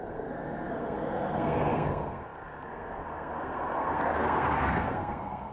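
Two cars pass by on the highway, each swelling to a rush of tyre and engine noise and fading away, the second louder, about four and a half seconds in.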